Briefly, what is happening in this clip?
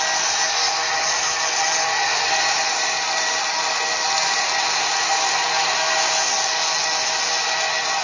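Belt grinder running with a steady motor whine while a wooden knife handle is held against the sanding belt, giving a continuous gritty hiss of abrasive on wood. The hiss swells and eases several times.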